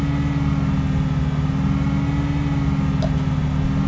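Steady low hum of room tone with one faint click about three seconds in.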